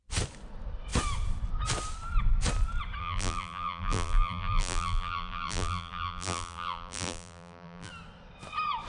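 A flock of birds giving short honking calls over and over, several a second, over a regular beat of short swishes about twice a second. Shortly before the end the calls thin out and a steady hiss takes over.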